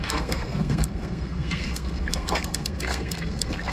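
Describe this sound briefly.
Spinning reel cranked in bursts, its gears ticking rapidly as line is wound in against a hooked salmon during the fight, over a steady low rumble.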